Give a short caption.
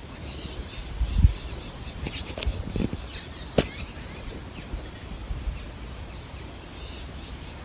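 Steady, high-pitched insect chorus, cricket-like, with a few sharp clicks.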